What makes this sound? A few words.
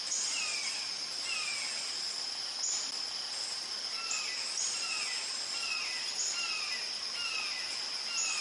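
hawk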